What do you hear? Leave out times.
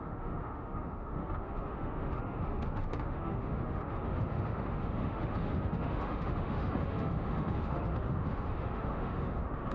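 Steady, deep wind rush on the microphone of a camera riding along on a moving bicycle.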